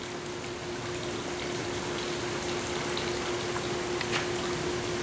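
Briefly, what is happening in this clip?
Steady rush of running water in a Japanese garden stream, with a steady hum underneath and a few faint clicks.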